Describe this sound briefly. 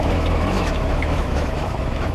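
Motorcycle engine running steadily under load on a loose-rock climb, with scattered knocks and clatter over the engine sound.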